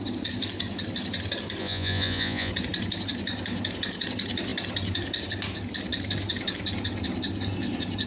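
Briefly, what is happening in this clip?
Handheld stainless steel grinder twisted to grind dried oregano.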